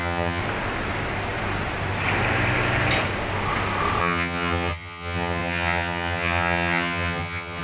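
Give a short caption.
Steady hum of garment-factory machinery.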